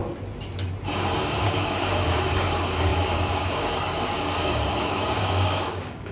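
A coffee-bar machine runs with a loud, steady whirring hiss over a low hum. It starts a little over half a second in and stops about five and a half seconds in.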